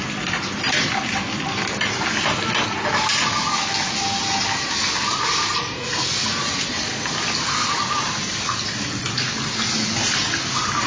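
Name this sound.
pouring water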